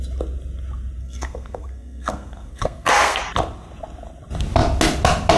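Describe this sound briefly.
Small plastic clicks and rubbing as the lid of a small plastic candy container is worked open.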